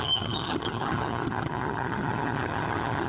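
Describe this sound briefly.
Caterpillar D6R XL crawler bulldozer's diesel engine working under load as the dozer pushes through trees and brush.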